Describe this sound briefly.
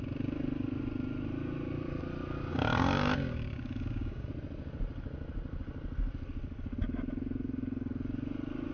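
Yamaha Raptor sport quad's single-cylinder four-stroke engine running steadily as it crawls over rock, with rattling from the machine.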